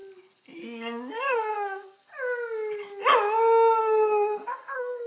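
Small black curly-coated dog howling: a run of about four long, drawn-out howls with short breaks between them, several bending upward in pitch with a yelping rise at their start.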